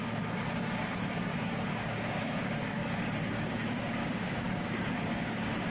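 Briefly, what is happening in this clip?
John Deere 6950 self-propelled forage harvester running steadily under load as it cuts and chops a standing crop and blows it into a trailer. Loud, even machine noise from the engine and chopping gear, with a high whine that slowly wavers in pitch.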